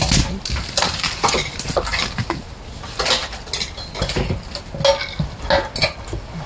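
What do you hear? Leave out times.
Irregular knocks and metallic clinks from handling tools, screws and wood while building a wooden hunting stand.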